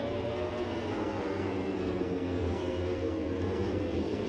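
A pack of MotoGP race bikes' four-cylinder engines running at high revs as they race past together just after the start. Several engine notes overlap and shift slightly in pitch.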